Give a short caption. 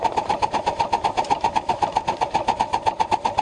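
A ridable live-steam Pacific locomotive working.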